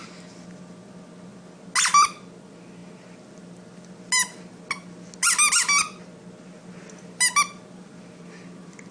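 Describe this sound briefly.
Squeaker in a plush dog toy squeaking in short bursts, several in quick pairs, as a German Shepherd puppy bites and tugs on the toy.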